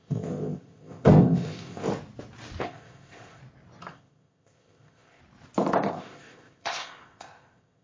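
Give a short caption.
Irregular knocks, clanks and clinks of a wood chipper's metal hopper and housing being handled and fitted by hand, with quiet gaps between them.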